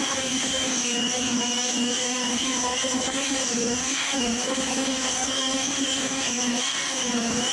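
Electric palm sander running steadily as it sands cured epoxy drips off a fiberglass surface, its whine wavering slightly in pitch.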